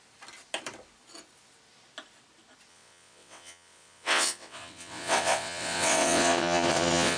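A small belt-driven wood lathe runs, spinning a log blank as a turning chisel works it, in a steady mechanical rush with a low motor hum that builds for about two seconds and then cuts off. Before it, a few light clicks and knocks, then a sudden loud clack about halfway through as the lathe starts up.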